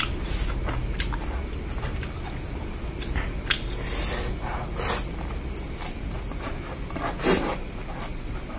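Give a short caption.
Close-miked chewing of rice and side dishes eaten by hand.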